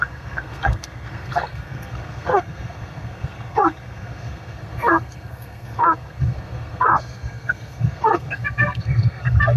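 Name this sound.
francolin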